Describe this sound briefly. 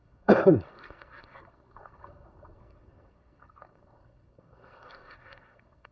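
Water lapping against the hull of a small boat on open sea.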